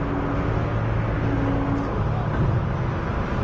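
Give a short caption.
Tractor engines running steadily at low revs, a continuous low engine drone with a steady hum.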